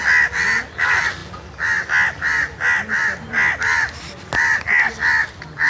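Several crows cawing over and over in a rapid series of harsh calls, two or three a second with only short breaks: the alarm cawing of crows gathered around a dead crow.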